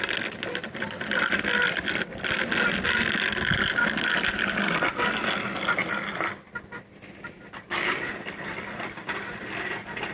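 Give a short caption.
Child's bicycle with training wheels rolling over asphalt, its small wheels rattling with a rapid clatter.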